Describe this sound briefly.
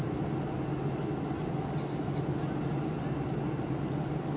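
Steady cabin drone of a commercial passenger airliner in flight: constant engine and air-rush noise with a low hum. A few faint clicks stand out briefly.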